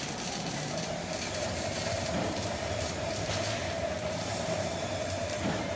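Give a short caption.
Steady machinery noise in a steel-fabrication workshop, with occasional short knocks, as a robotic welding arm moves between welds on carbon-steel parts.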